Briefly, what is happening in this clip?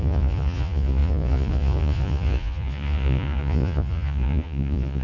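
Wind buffeting an action camera's microphone as a mountain bike rolls fast down a dirt trail, a heavy steady rumble with frequent small rattles and knocks from the bike over the rough ground.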